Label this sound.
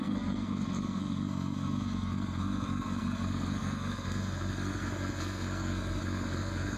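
motorcycle engine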